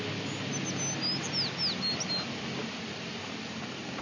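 A bird chirping faintly in a short run of quick high notes and downward-sliding whistles, about half a second to two and a half seconds in, over a steady outdoor hiss.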